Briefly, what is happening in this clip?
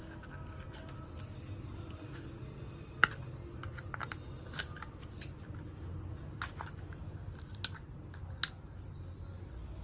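Small clicks and taps of a purple Cadbury plastic cup being handled and its lid worked open, over a faint low hum.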